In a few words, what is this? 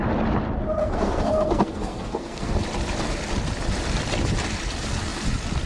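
wind noise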